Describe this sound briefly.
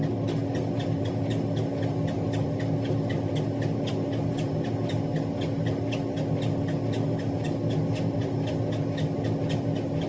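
Electric treadmill running with a steady motor hum, and regular footfalls of someone walking on the moving belt.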